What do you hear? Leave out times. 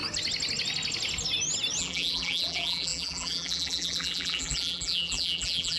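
Several domestic canaries singing at once, their songs overlapping in a dense, continuous stream of rapid trills and chirps.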